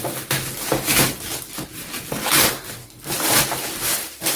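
Clear plastic wrapping crinkling and rustling as it is pulled off a cardboard box, in irregular crackly bursts with the loudest crackle about halfway through.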